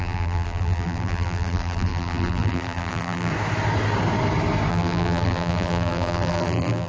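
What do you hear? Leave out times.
Diesel semi-truck engines as tractor-trailers drive by.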